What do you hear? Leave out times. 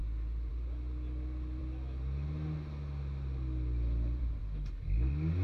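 Jeep Cherokee XJ engine under load while rock crawling.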